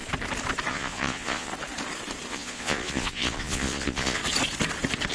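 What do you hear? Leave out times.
Downhill mountain bike riding over rocks and loose shale: a steady rumble of tyres and a rattling bike with many small knocks.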